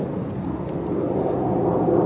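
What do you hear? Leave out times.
Nissan Skyline GT-R R33 car door being handled.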